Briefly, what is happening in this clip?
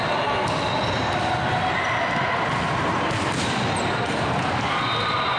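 Many volleyballs being bumped and passed and bouncing on a hardwood gym floor, giving a steady clatter of ball hits in an echoing hall.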